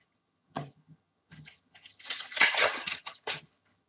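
Upper Deck hockey card pack wrapper being torn open and crinkled: a few light rustles and clicks, then a longer stretch of tearing and crinkling from about two seconds in that lasts about a second and a half.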